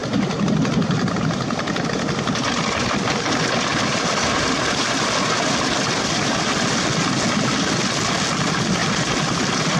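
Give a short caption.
Diesel engines of a dump truck and a Keihatsu 921C crawler excavator running steadily.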